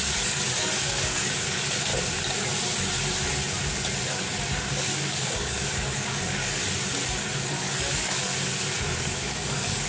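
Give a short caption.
Chicken pieces sizzling in hot oil in a stainless steel wok while a metal spatula stirs and turns them, with occasional scrapes and clicks of the spatula against the pan. This is raw chicken being stir-fried until it turns white.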